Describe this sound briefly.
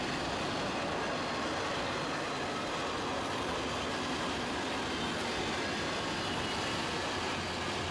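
Double-stack container freight train rolling past: steady, loud noise of steel wheels running on the rails as the loaded well cars go by.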